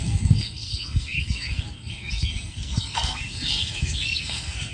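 Small birds chirping, short twittering calls scattered through, over a low rumble.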